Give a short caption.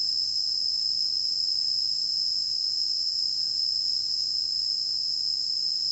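Chorus of insects giving a continuous, high-pitched steady buzz that does not change.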